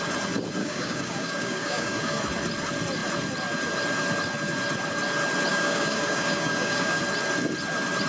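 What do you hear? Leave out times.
Kaman K-MAX intermeshing-rotor helicopter running on the ground with its rotors turning: its turboshaft engine gives a steady high whine over a continuous rushing noise from the rotors.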